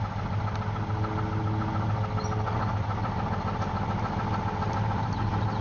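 LCVP Higgins landing craft's inboard engine running steadily at low speed, a low drone, while the boat is manoeuvred in toward the ramp. It grows slightly louder as the boat comes closer.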